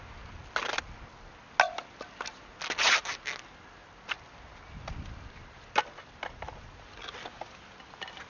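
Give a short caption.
Paper being ripped by hand off a wooden frame: irregular tearing rips and crackles, with a few sharp clicks between them.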